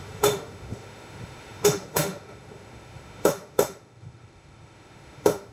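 Hammer tapping a punch held against the last wheel bearing in a Honda CBX rear wheel hub, driving the bearing out. There are four pairs of sharp metallic taps about two seconds apart, the two taps of each pair less than half a second apart.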